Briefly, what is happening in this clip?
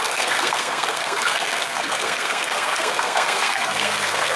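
Small waterfall with water splashing and trickling steadily.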